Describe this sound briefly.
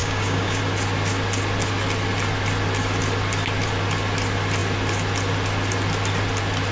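Scattered light clicks and taps of small plastic 3D-printer parts and wiring being handled, over a steady low hum.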